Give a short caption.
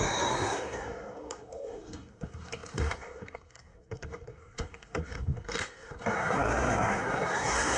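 Dyson V8 cordless stick vacuum switched on in two short runs, its motor giving a steady high whine under the rush of air; each time the trigger is let go the whine falls as the motor spins down.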